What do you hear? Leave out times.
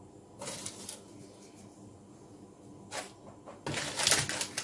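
Baking parchment rustling and crinkling in short, scattered bursts as hands fold and turn pastry on a lined baking tray.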